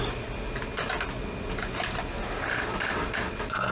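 Computer keyboard typing: a few faint, separate key taps as a short stock ticker symbol is entered.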